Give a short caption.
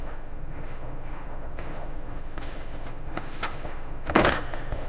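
Plastic miniature sprues being handled and turned over: scattered light clicks and rustles.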